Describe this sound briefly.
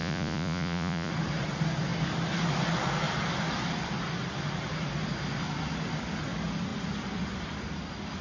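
Twin General Electric J85 turbojets of a Cessna A-37B Dragonfly running as the jet taxis: a steady jet noise with a low drone.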